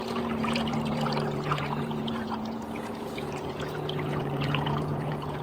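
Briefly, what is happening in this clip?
Small waves lapping and trickling at the lake's edge.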